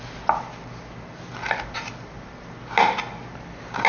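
Kitchen knife cutting through a piece of fresh ginger and knocking on a wooden cutting board: four separate chops, about one every second, the third the loudest.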